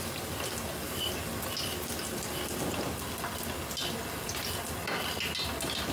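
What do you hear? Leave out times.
Scattered light clicks and taps of hands working among bowls of fish, batter and panko breadcrumbs.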